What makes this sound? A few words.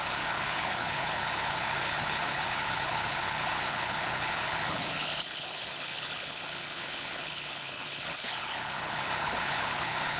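miter saw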